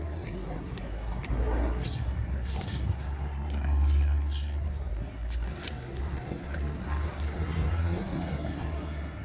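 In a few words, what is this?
birds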